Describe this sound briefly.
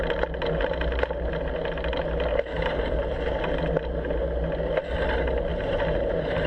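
Steady drone of riding noise picked up by a camera mounted on the handlebars while travelling along a snowy road.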